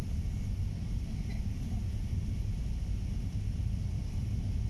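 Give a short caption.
Jet airliner cabin noise during the climb after takeoff: a steady, loud low rumble of the engines and airflow.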